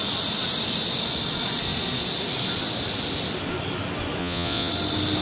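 A steady, high-pitched insect chorus, dropping away for about a second near the middle and then resuming.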